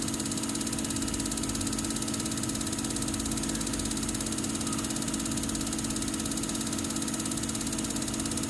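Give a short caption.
Common-rail injector test bench running steadily, its drive motor and high-pressure pump making a constant mechanical hum while a Denso injector is tested.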